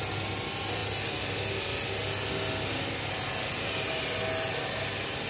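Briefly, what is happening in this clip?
Compressed air hissing loudly and steadily, with a faint wavering whine underneath.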